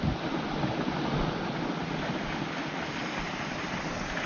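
Steady rush of a shallow stream running over rocks, with a soft low bump just after the start.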